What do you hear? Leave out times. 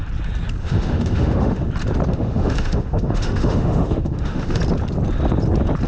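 Downhill mountain bike ridden fast down a rough dirt trail, heard from a camera mounted on the bike or rider: a steady rumble of tyres and wind on the microphone, with constant rattling and clattering knocks from the bike over bumps.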